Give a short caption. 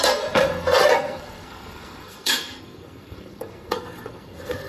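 Chicken pieces sizzling in hot oil in an iron kadai while a steel spoon stirs them: a steady frying hiss.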